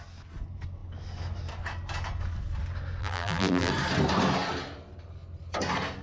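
Junk being handled and shifted in a curbside scrap pile: scattered knocks and clicks, with a louder scraping clatter about halfway through and another sharp knock near the end, over a steady low hum.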